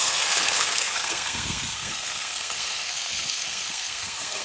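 Sliced red onions dropped into hot oil and sizzling: a sudden loud burst of sizzle as they hit, then a steady hiss that eases a little after a couple of seconds.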